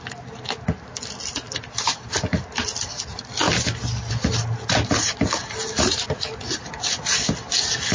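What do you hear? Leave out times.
Tearing and crinkling as a plastic supplement bottle is opened by hand: the shrink band is ripped off and the paper inner seal under the cap is punctured with scissors and torn away, in many short irregular bursts with the rustle of a plastic glove.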